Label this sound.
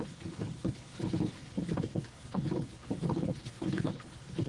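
paddle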